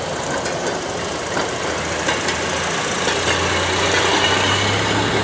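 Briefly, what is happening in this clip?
A procession of railway motor cars (speeders), including Fairmont cars, running past one after another behind a hi-rail pickup truck: small engines running, steel wheels clicking over the rail joints. The sound swells and fades as each car goes by.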